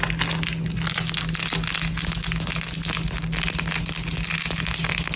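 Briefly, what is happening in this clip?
Candy wrappers crinkling and tearing as hands twist and open them, in two long bouts.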